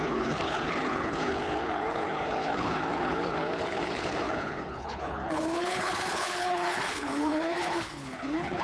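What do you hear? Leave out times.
Drift cars' engines revving hard, the pitch rising and falling as the throttle is worked through the slides, with tyres squealing on the tarmac.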